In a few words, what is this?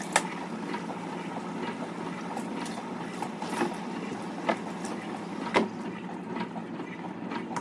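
tap water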